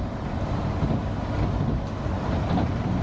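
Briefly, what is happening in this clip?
Inside a moving local train carriage: the steady rumble and rail noise of the train running.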